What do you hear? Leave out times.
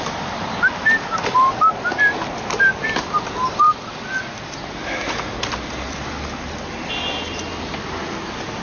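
Street traffic.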